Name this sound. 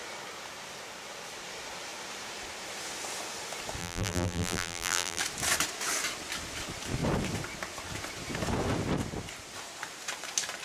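wind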